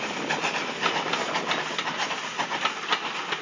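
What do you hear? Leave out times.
LB&SCR E4 class 0-6-2 tank engine No. 473 working a passenger train.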